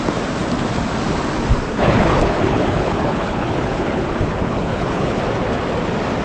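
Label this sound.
stream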